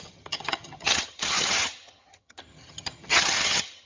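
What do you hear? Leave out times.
Ratchet wrench clicking as it runs down the axle-mount bolts before they are torqued, in several short runs of rapid clicks.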